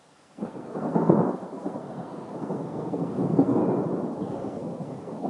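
Thunder: about half a second in, a sudden clap breaks the quiet and turns into a long low rumble that swells again midway and is still rolling at the end.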